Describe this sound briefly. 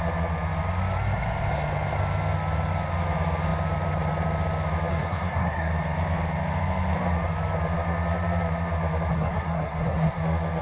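Multirotor drone's electric motors and propellers buzzing loudly, heard from the camera on the drone itself, the whine wavering up and down in pitch as the motors speed up and slow down in flight.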